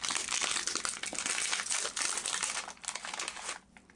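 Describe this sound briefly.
Crinkly plastic packaging of Oreo cookies being torn open and handled, in irregular crackling bursts with short pauses and a few sharp clicks.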